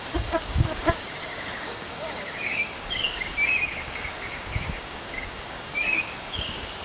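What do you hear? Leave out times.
Birds chirping in short repeated phrases over quiet rural ambience.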